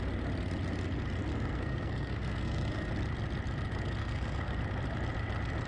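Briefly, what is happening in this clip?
Harley-Davidson Shovelhead V-twin motorcycle engine running steadily under way on a gravel road, with a steady hiss of wind and road noise over it.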